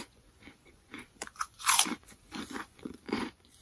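A person chewing a mouthful of crunchy tomato-flavoured snacks: faint, irregular crunches, the loudest about two seconds in.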